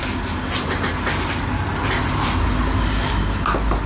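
Low steady room hum with faint handling of kitchen utensils and dishes, and a couple of small sharp knocks shortly before the end as things are set down on the table.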